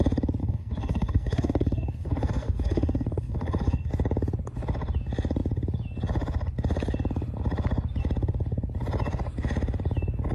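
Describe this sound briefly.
Cougar purring in a steady low rumble that swells and dips in a regular rhythm while its chin is scratched.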